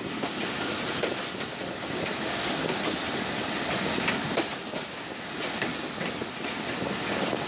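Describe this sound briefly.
Passenger train coaches rolling on the track, heard from an open carriage door: a steady rumble with wheels clattering over rail joints and points as the train runs into a station.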